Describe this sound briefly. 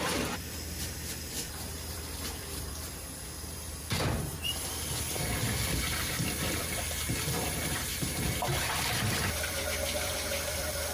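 Tap water running into a stainless steel sink while rice is washed by hand in a metal pot, with a few sharp knocks.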